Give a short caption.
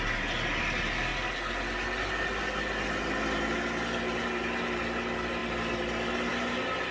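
MAN 22.190 truck's diesel engine running steadily at low revs as the truck moves slowly, heard from outside the cab.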